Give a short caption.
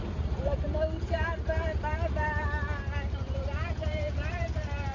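Auto-rickshaw engine running with a steady low drone as it drives, heard from inside the open passenger compartment.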